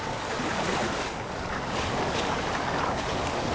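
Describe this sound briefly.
Wind and small waves on open bay water: a steady rushing wash that swells slightly.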